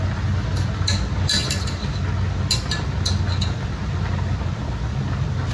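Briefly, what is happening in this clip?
Stainless steel pot of water at a rolling boil, a steady low rumble, with chopsticks clicking and clinking against the pot now and then.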